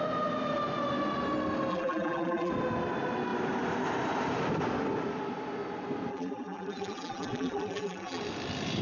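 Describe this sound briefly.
Siren of a 2005 Seagrave Marauder fire engine responding to a call.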